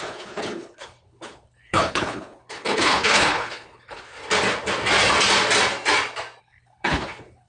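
Metal pans and bakeware clattering and scraping against each other as a lower kitchen cabinet is rummaged through, with a sharp knock near the end.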